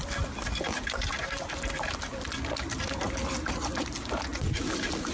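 A pug snuffling close by, with many small wet mouth clicks.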